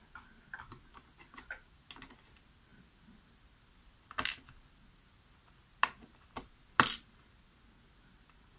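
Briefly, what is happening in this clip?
Small, sharp, irregular clicks and taps of steel tweezers on a brass lock plug and its pins as the pins are pulled out one at a time and set down on a plastic pin tray; about ten clicks.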